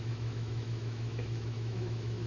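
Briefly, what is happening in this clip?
Steady low hum of running equipment.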